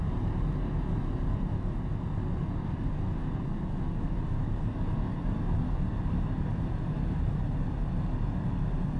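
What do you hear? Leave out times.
Steady in-cabin noise of a 2013 Mercedes-Benz C 200 CDI station wagon cruising at about 180 km/h. Wind and tyre noise blend with the hum of its 2.1-litre four-cylinder diesel, heaviest in the low end and holding even throughout.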